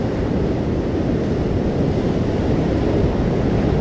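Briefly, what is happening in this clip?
Ocean surf breaking and washing up a pebbly sand beach.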